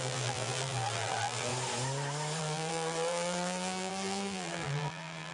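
Volkswagen Golf Mk1 rally car at full throttle, its engine pitch rising steadily through a gear and dipping briefly near the end. The sound breaks off abruptly about four and a half seconds in, and another stretch of engine noise follows.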